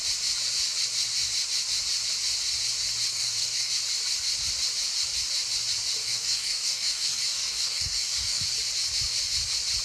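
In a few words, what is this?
cicadas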